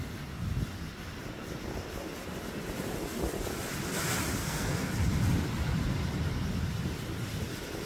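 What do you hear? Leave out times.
Ocean surf breaking against a rocky outcrop.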